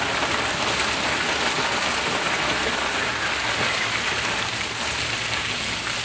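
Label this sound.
water gushing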